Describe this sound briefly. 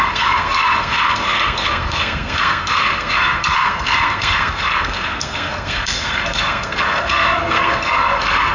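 Peanuts being stirred in a frying pan, with the utensil scraping the pan and the nuts rattling in rhythmic strokes.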